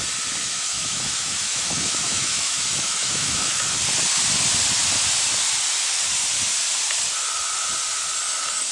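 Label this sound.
forest ambience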